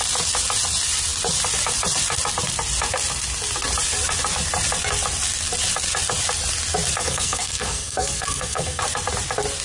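Minced garlic sizzling as it fries in a copper-coloured nonstick pan, being browned. Frequent light clicks and scrapes come from a black plastic slotted spatula stirring it across the pan.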